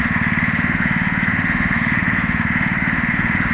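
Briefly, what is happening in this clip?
Small Honda petrol engine on a two-wheel hand tractor running steadily at an even speed, idling while the tractor stands still.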